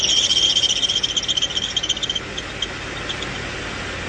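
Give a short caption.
A running engine's accessory drive belt squeals over its pulleys in a fast, pulsing high squeal.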